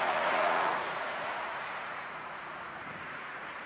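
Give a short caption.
A vehicle passing by.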